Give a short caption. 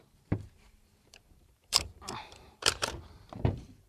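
An AR-15 rifle being handled on a bench to clear a jam: scattered metallic clicks and clacks from the action.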